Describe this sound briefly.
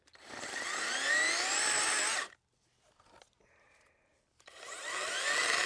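Greenworks Digipro 40V brushless battery chainsaw cutting through a stump close to the ground in three runs.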